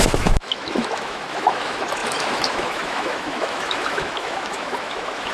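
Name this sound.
river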